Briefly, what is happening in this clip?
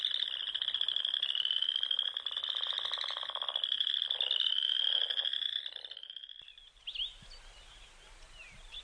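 A chorus of frogs calling.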